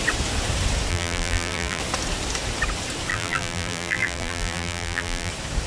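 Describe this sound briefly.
Small yellow birds (chim trao trảo) chirping in and on a bamboo trap cage.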